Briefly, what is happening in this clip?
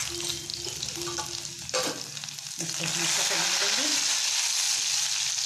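Finely chopped garlic and ginger sizzling in hot ghee in a kadhai, with a spatula stirring and clicking against the pan.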